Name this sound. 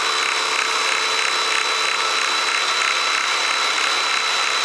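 vacuum cleaner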